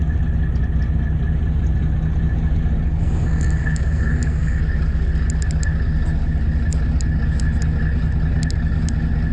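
Fishing boat's engine running with a steady low drone and a thin steady whine above it, with scattered light clicks from about two and a half seconds in.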